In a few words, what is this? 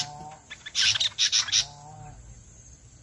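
bulbul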